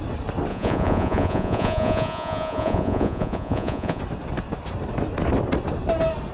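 Passenger train running along the track, its wheels clicking over the rail joints. The locomotive horn sounds once for about a second around the middle and gives a short toot near the end.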